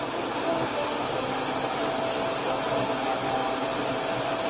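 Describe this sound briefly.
Laser cutter's fans running: a steady whirring hum with a faint whine.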